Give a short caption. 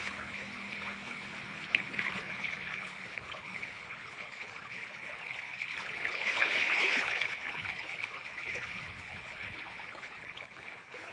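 Shallow stream running over rocks and pebbles.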